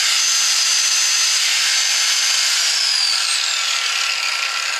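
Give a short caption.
Angle grinder spinning freely on power from a small 63 cc two-stroke generator, with a steady high whine.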